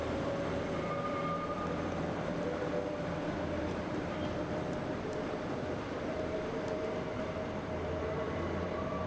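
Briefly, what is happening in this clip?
Diesel work locomotive running steadily at low speed while towing an old wooden gate car, with thin steel-wheel squeals from the curved track coming and going over the steady engine hum.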